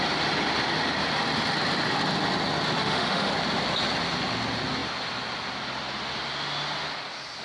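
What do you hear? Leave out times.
Heavy diesel tractor-trailer trucks running as they pass.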